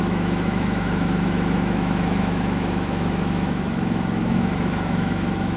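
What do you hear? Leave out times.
Argo HDI 8x8 amphibious ATV's Kohler diesel engine running steadily as the tracked machine crawls through swamp water.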